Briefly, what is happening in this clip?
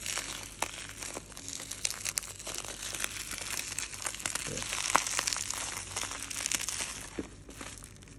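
Black plastic mailer bag and packing tape crinkling and rustling with small crackles as hands pull and tear the parcel open.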